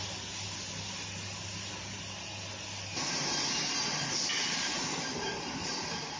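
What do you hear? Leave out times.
Machinery of a 5-gallon bottled-water filling line running.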